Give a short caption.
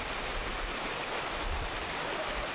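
Waterfall: a loud, steady rush of falling water.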